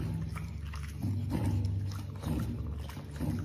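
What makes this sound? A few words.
dog chewing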